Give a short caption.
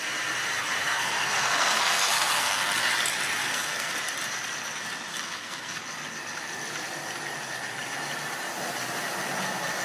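Small electric motor of a model railway locomotive whining steadily as it hauls a goods train round the track.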